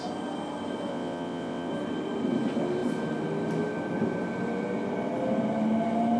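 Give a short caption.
Inside a Fukuoka City Subway 1000 series car, heard from on board.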